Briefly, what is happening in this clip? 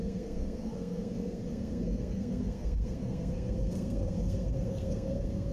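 Jet engines of an Airbus A320-family airliner heard from inside the cabin.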